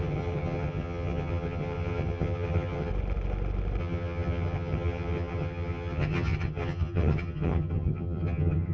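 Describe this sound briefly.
Piston engine of a light racing plane running steadily, heard from inside the cockpit.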